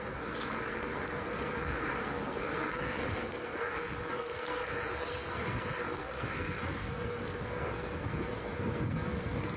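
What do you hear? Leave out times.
Steady road noise from a moving car: tyre rumble and wind, with a faint steady hum.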